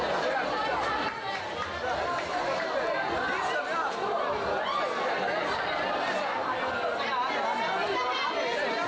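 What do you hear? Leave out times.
Crowd chatter: many young people talking at once around banquet tables, their voices overlapping into a steady babble in a large hall.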